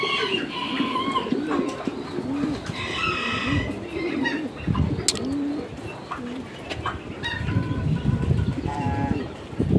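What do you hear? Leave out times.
Farmyard poultry calling on and off, with many short, overlapping calls. The pen holds domestic geese and Muscovy ducks, and there are clucking and crowing-like calls among them.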